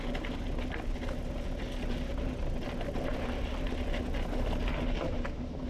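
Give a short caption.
Mountain bike rolling along a packed-dirt singletrack trail. The tyres keep up a steady humming buzz on the dirt, the bike gives frequent small rattles and clicks over bumps and roots, and wind rumbles on the microphone.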